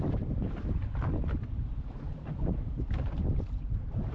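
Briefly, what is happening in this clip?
Steady wind buffeting the microphone over open sea, with waves washing against a small fishing boat's hull; brief voices of the crew come through now and then.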